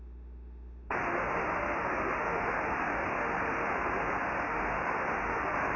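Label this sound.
radio static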